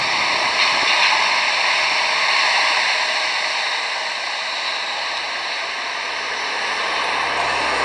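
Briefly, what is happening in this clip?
Tram running along the track.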